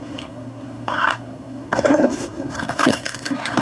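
Hands handling small plastic items and packaging. A short rustle comes about a second in, then a run of light clicks, taps and rustles, with one sharper click about three seconds in.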